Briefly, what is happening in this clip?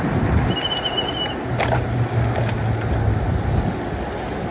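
Traffic noise heard from a moving bicycle: a steady rush of air and road noise, with the low hum of a van's engine running just ahead.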